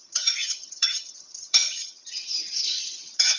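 Steel spoon clinking and scraping against a steel cup as ghee is scooped out, about five sharp clinks with a stretch of softer scraping in the middle.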